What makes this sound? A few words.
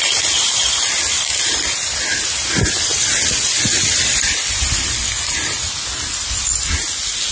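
sliding snow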